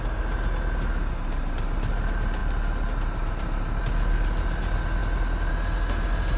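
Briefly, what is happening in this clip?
Motor vehicle engine running steadily with road and wind rumble, heard close up from a vehicle creeping alongside a climbing cyclist, with a steady high whine over the top.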